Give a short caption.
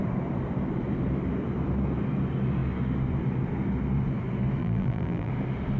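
De Havilland Dash 8-400 turboprop taxiing at low power.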